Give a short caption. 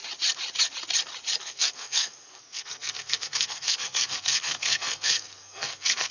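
The 90-degree spine of a blade scraping bark off a green wooden shaft in quick, repeated rasping strokes, in runs broken by several brief pauses.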